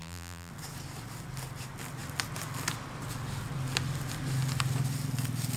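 Scissors cutting a sheet of insulation foam, with a few sharp clicks of the blades at irregular intervals. A steady low hum runs underneath and grows louder about three and a half seconds in.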